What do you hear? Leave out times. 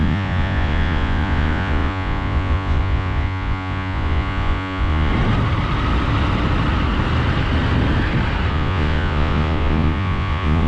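Motorcycle engine running steadily, a constant low rumble with faint engine tones that drift a little in pitch.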